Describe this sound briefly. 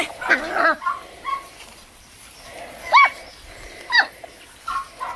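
Schnauzer puppies yipping during rough play.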